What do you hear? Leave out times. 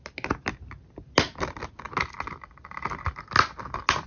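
Hard plastic Blu-ray cases being handled: a scatter of sharp clicks and snaps from the cases and the disc hub.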